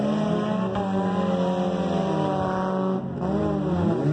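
Demolition derby cars' engines revving hard, several at once, their pitch rising and falling as the drivers push and ram on the dirt. A short lull comes about three seconds in, then the revs climb again.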